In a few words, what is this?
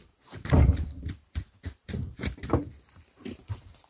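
knock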